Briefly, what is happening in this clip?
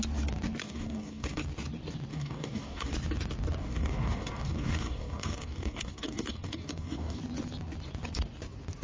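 Single-edge razor blade scraping and cutting blue painter's tape stuck on a metal emblem on a wooden bench: many small irregular clicks and short scrapes.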